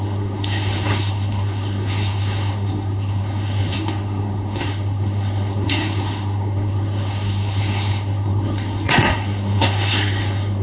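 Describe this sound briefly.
Spatula scraping and folding thick cake batter with grated chocolate in a plastic mixing bowl, in soft repeated strokes.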